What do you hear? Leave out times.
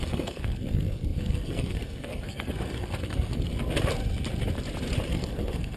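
A downhill mountain bike running fast over a rough, rocky dirt trail, heard from a helmet-mounted camera: a continuous low rumble of tyres and rattling bike.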